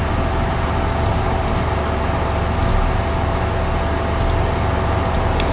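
A few faint, sharp computer mouse clicks, two of them close together, over a low steady electrical hum.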